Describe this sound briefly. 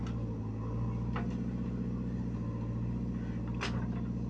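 Diesel engine of a JCB 3DX backhoe loader running steadily while the backhoe digs soil. Two sharp knocks well apart, and a short falling squeal between them.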